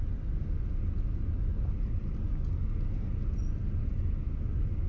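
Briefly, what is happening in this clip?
Pickup truck driving, heard from inside the cab: a steady low engine and road rumble.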